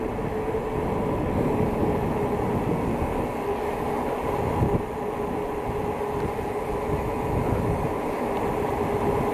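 Wind and tyre noise rushing past a bicycle on a fast downhill coast, with a steady whine running through it; it cuts off suddenly near the end.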